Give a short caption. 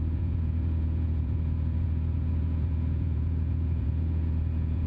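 Cessna 172's piston engine and propeller droning steadily in flight, heard from inside the cabin.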